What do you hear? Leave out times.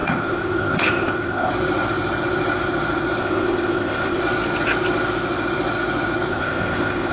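Steady machine hum holding a low and a higher tone.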